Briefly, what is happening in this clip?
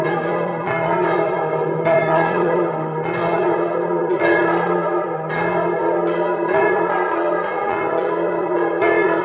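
Full peal of the Domtoren's large swinging bronze church bells, hand-rung all together and heard from inside the bell chamber.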